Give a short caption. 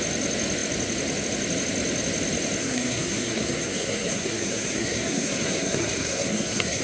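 Steady, even rushing of a swollen, flooded river, with a thin, constant high-pitched whine running over it.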